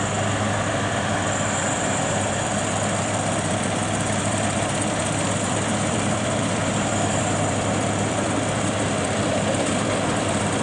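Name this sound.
combine harvester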